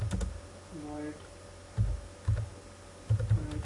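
Typing on a computer keyboard: key presses in short, uneven bursts, each a dull low thump with a click.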